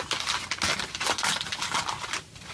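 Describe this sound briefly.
Paper wrapping being unfolded and pulled back by hand: irregular bursts of crinkling and rustling.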